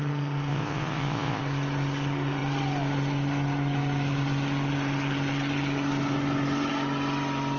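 Cummins turbo-diesel inline-six in a Dodge Ram mud truck running at steady high revs under heavy load, held without letting off as the truck churns through deep mud on tractor tires.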